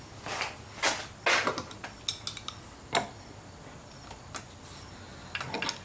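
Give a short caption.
Metal tools and parts clink and knock on a wooden workbench.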